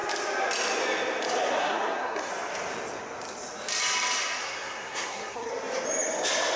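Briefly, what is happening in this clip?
Ball hockey play in an echoing arena: the ball and sticks clack and knock on the concrete floor and boards, and players shout to each other.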